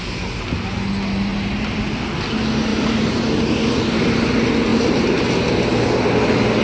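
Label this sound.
truck engine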